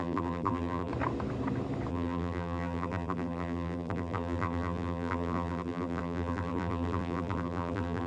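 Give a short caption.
Spoon stirring a thickening shampoo-and-salt slime mixture in a plastic bowl.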